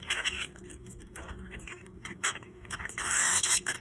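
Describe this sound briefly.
Baby cockatiel making hissing food-begging calls while being fed formula from a syringe, in three bursts.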